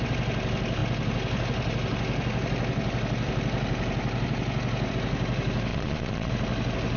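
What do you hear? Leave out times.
A small boat's engine running steadily under way, a constant low drone.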